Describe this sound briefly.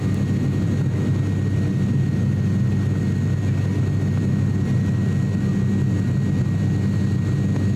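Cabin noise of an ATR 42-600 turboprop in flight, heard beside its Pratt & Whitney PW127 engine and propeller: a loud, steady low drone with a thin steady high whine above it.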